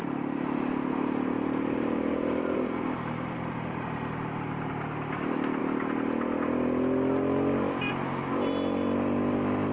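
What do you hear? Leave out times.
Bajaj Pulsar F250's single-cylinder engine heard from the rider's seat, accelerating through the gears.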